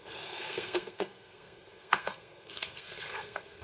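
Scattered light clicks and rustles of plastic being handled: the toaster's plastic top cover being lifted off its slots.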